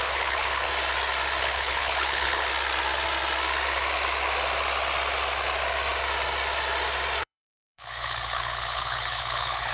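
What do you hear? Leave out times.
Ursus C-360 tractor's four-cylinder diesel engine running steadily under load while pulling a plough through the soil.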